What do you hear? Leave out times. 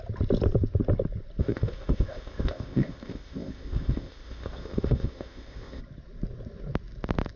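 Muffled water noise heard through an underwater camera: gurgling and sloshing that comes in loud stretches, with many small knocks and scrapes.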